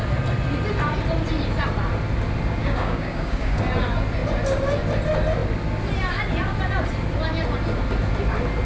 Peace Memorial Park, Taipei - 228 Peace Memorial Park
A group of women chatting, The next construction machinery, Sony PCM D50 + Soundman OKM II